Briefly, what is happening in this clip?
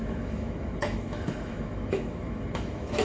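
Scattered light knocks and taps as a plastic mixing bowl is handled and tipped over a stainless steel stand-mixer bowl, about five in all.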